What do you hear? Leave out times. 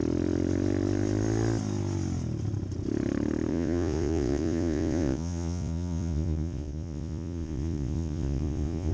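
Pit bike engine revving hard while being ridden, its pitch climbing and dropping back at each gear change several times.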